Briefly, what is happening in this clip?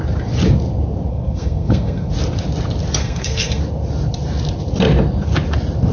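Scattered metallic clinks and knocks of tools and suspension parts being handled at a car's front wheel hub and steering knuckle during a strut refit.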